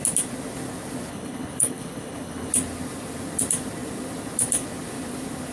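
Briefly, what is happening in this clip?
Computer mouse clicking.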